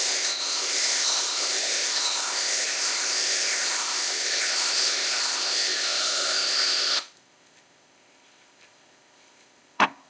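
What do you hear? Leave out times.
Aerosol whipped cream can spraying cream into a bowl.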